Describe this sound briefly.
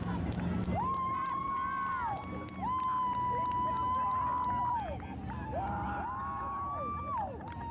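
Dirt-track hobby stock race car engines running.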